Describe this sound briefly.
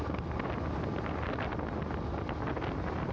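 Wind buffeting the microphone of a chest-mounted camera on a moving motorcycle, over the steady low hum of the engine and road.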